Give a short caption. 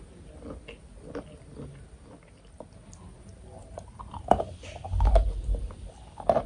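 Close-miked biting and chewing of a block of chalk.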